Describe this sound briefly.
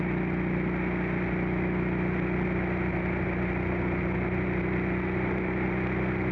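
Motorcycle engine and exhaust running steadily at cruising speed, mixed with a steady rush of wind noise.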